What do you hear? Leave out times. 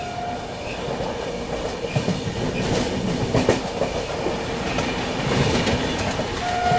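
Express passenger train running at speed, wheels clattering over the rails.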